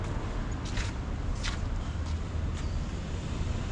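Footsteps on a stone-paved square, a step about every two-thirds of a second, over a steady low rumble of background noise.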